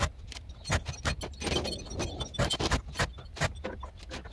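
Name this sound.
chainsaw file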